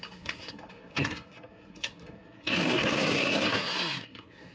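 Cordless drill driving a sailboat's cockpit winch to haul in a line up the mast. It runs once for about a second and a half, starting a little over halfway through, with a motor whine that bends slightly in pitch.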